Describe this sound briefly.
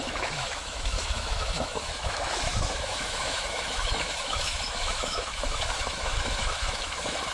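Steady sloshing and splashing of muddy water as a pair of bullocks wade through a flooded paddy field, dragging a wooden leveling board through the mud, with many small irregular splashes.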